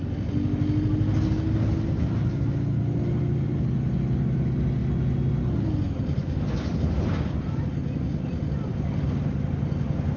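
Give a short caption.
On board an Alexander Dennis Enviro200 single-deck bus under way.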